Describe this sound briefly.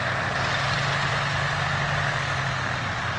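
Hawker Nimrod biplane's Rolls-Royce Kestrel V12 engine running throttled back during the landing roll-out: a steady low drone with a rushing hiss that eases slightly as the aircraft moves away.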